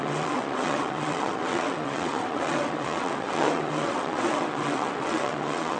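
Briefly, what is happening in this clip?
Focus Alpha-Jet A2 UV flatbed printer printing a mug held in its rotary jig: the print-head carriage shuttles back and forth over the mug in a steady, evenly repeating rhythm of passes.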